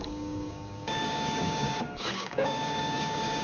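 Toshiba ticket printer feeding and printing a ticket: a steady motor whine at one pitch, in two runs with a short break between them. It begins a little over half a second in, after a quieter faint hum.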